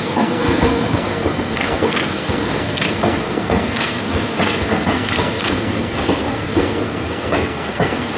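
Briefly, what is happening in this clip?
Tobu 10000-series electric train of six cars, a four-car unit coupled to a broken-down two-car unit, rolling slowly past. Its wheels click over rail joints.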